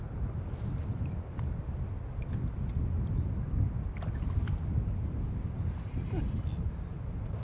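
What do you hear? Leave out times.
Steady low rush of a shallow trout stream flowing, mixed with low wind rumble on the microphone, with a few faint clicks.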